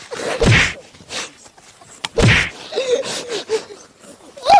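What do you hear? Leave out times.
A wooden stick striking a person in a staged beating.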